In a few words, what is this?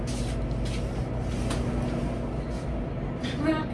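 room tone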